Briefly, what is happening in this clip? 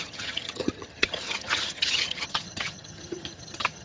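Hands slapping and smearing wet red clay plaster onto a mud wall: irregular wet scrapes, pats and small clicks.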